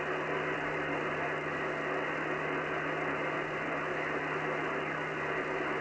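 Shortwave receiver's loudspeaker giving a steady hiss of band noise while it is tuned up through the 27 MHz range in sideband mode, with no station coming through. The hiss is muffled, with nothing above the voice range, and a low steady hum runs under it.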